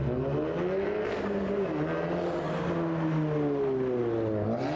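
Audi A1-bodied hatchback's engine accelerating as it drives past: the note climbs, eases off, then rises steeply and falls away near the end.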